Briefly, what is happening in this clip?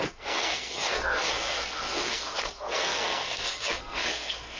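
Dry fallen leaves in a wooden compost bin rustling and crunching as a garden fork turns and mixes the pile.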